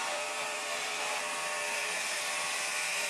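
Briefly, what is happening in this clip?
Electric hair clippers running with a steady buzz as they shave hair off a head.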